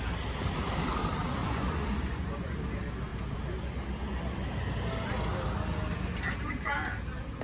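Tour trolley's engine idling with a steady low rumble while a truck drives past, its noise swelling about half a second in and fading by the middle. Faint voices come in near the end.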